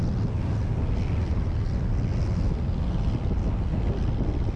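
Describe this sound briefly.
Speedboat engines running at speed, with wind buffeting the microphone.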